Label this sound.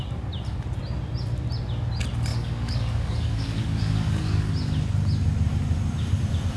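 bird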